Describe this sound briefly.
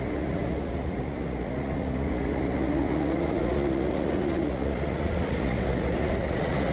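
Busy city street traffic heard from a helmet camera on a bicycle: a city bus's engine running close by over a steady rumble of tyres and road noise.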